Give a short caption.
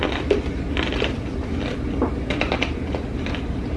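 Hard sourdough pretzel pieces crunching as two people chew them, in irregular crisp crunches.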